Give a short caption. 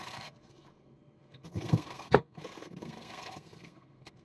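Stiff-bristled brush scrubbing a greasy stovetop coated in oven cleaner, in two spells of rapid strokes with a pause between.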